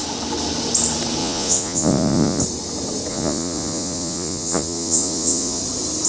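Woodland insect chorus: a steady high-pitched buzzing hiss, with short high chirps repeating irregularly every half second to a second. A brief low rustle comes about two seconds in, and a faint click near five seconds.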